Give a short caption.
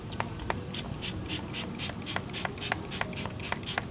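Finger-pump spray bottle misting a cleaner onto car paint. A few clicks of the pump.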